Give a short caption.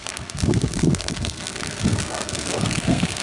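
Dry grass and brush burning with a dense crackle while a fire hose sprays water onto the flames, hissing and pattering on the vegetation.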